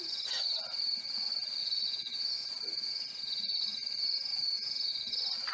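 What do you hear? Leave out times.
Night chorus of crickets trilling steadily in a high, pulsing band, with a fainter steady lower tone from other insects beneath. A few brief, short noises break in now and then.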